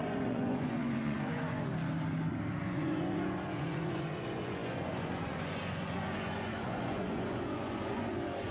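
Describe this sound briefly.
Engines of several stock pickup race trucks running hard at racing speed, loud and continuous.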